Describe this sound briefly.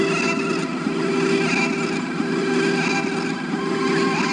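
Electric guitar played through a home-built rotating tape-drum delay and out of eight speakers set in a circle inside a lampshade.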